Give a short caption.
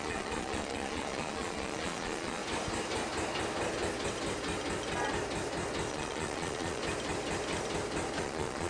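Hanomag R16 tractor's diesel engine idling, with a steady, even knock of its firing strokes.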